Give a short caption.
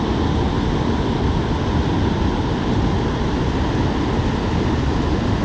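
Steady rush of stream water pouring out below a dam's spill gates and running over the rocks.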